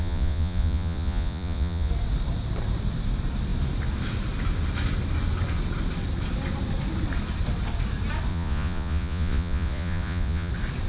At the entrance to the mall, Cicadas, Traffic sound, trolley, Phone sound